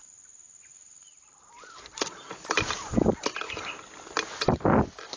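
Leaves and branches rustling and snapping as someone pushes through dense undergrowth, in a string of loud irregular bursts that begin about two seconds in.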